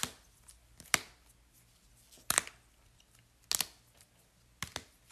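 Five sharp plastic clicks and taps, spaced about a second and a quarter apart, some of them doubled, as plastic card holders are handled while being cleaned.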